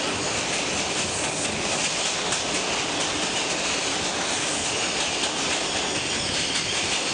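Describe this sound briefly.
Interior noise of an R142 New York City Subway car running at speed: a loud, steady rumble of wheels on rail with running clatter, unchanging throughout.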